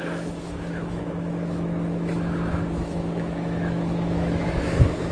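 A car engine running steadily with an even low hum, and one sharp knock about four and a half seconds in.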